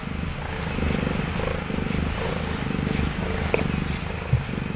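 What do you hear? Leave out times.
Domestic cat in labour purring faintly while being stroked, a slow, even in-and-out rhythm.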